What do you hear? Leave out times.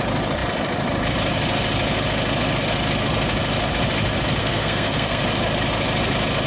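Narrow-gauge diesel locomotive No. 3 Enterprise idling steadily while standing at the platform.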